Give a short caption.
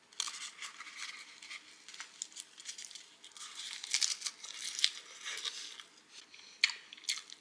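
Chewing a roll of dried seaweed (nori) wrapped around rice and noodles: many crisp crackles and clicks. Chopsticks click now and then against a porcelain rice bowl.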